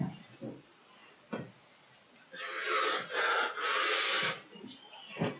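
Heavy breathing through the mouth, air hissing out in about three long breaths between two and a half and four and a half seconds in, from a mouth burning after a very hot chilli sauce.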